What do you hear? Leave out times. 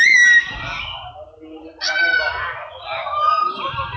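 High-pitched squealing calls of a young monkey, rising and falling in pitch, in two bouts with a short pause between them.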